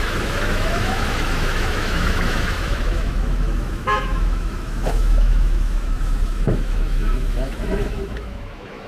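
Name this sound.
car horn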